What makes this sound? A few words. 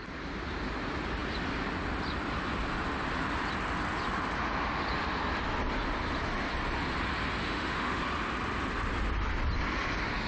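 jet engine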